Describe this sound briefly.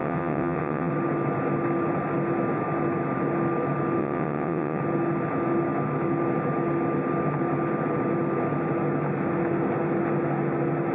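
Airbus A320 jet engines at taxi idle heard from inside the passenger cabin: a steady hum with a thin high whine over it.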